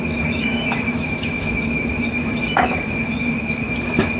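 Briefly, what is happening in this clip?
Night insects trilling steadily at a high pitch, over a low steady hum.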